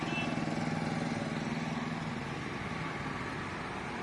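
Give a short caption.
Busy road traffic with several short vehicle horn toots.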